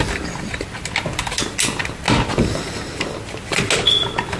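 Irregular light clicks and taps of a metal flat-plate double socket and its copper wires being handled, as the wires are fed into the socket's terminals.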